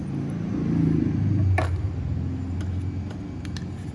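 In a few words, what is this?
side cutters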